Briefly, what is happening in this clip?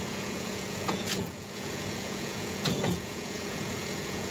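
Hydraulic paper plate making machine running with a steady motor and pump hum.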